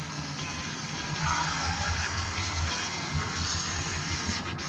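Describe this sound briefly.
A NefAZ 5299 city bus running, with its engine's steady low drone and road noise.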